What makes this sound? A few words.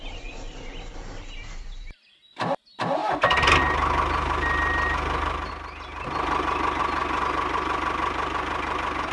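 engine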